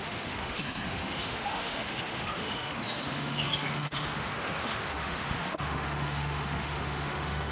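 Several songbirds chirping in short, high calls over steady background noise. A low, steady hum comes in about three seconds in and again near six seconds.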